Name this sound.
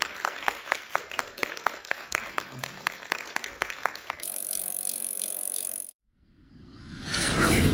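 applause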